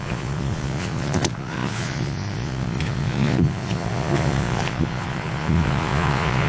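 A few light knocks and clicks as a hand handles a Porsche 911's inner door panel and door pocket, the sharpest a little before halfway through, over a steady low hum.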